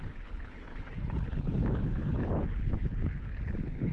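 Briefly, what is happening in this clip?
Wind noise on the microphone over the rumble and rattle of a Specialized Epic 8 Evo full-suspension mountain bike rolling along a dirt trail, swelling louder a few times.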